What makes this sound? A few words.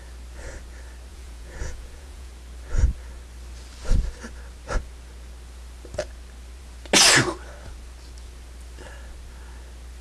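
sneeze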